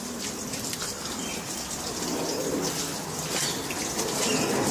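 Dove cooing faintly in the background, with a couple of light clicks in the second half.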